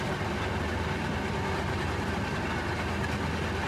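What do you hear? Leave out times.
M19 railroad speeder running steadily along the track, heard from inside its cab: a constant engine drone with the wheels rolling on the rails.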